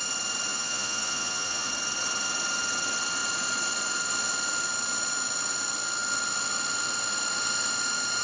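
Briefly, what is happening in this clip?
CNC baseball-bat turner at work: its saw blade spins at high speed inside the dust hood, cutting the rotating wooden bat blank. A steady high whine rides over a constant rushing noise.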